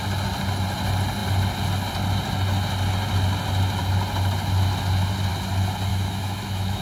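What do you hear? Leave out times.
Rice combine harvester running steadily as it harvests: a steady low engine drone with a thin, steady higher whine over it.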